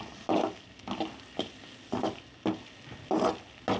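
Metal ladle knocking and scraping against a metal pan while stirring frying onions, about seven sharp strokes roughly one every half second, some with a brief metallic ring.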